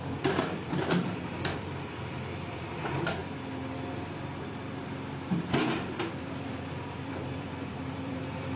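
JCB 3DX backhoe loader's diesel engine running steadily, with several sharp metallic clanks from its front loader arm and bucket working the soil, bunched near the start, once or twice in the middle and again near the end.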